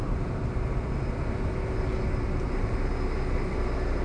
A boat going out the Varennes-Sur-Seine sluice. In first, the doors opening ; after the boat is passing by on the Seine river. The boat is called Odysseus. Shipmasters are Françoise and Martial.
La Grande-Paroisse, France